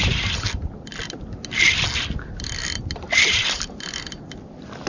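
Fishing reel's drag buzzing in repeated short bursts as a hooked sierra mackerel pulls line off the spool.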